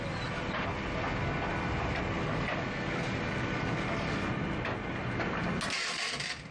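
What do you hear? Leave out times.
Workshop noise: steel chain clinking and rattling as it is handled, with sharp metallic knocks.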